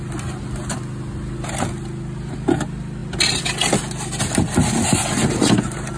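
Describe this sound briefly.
A steady low hum runs throughout.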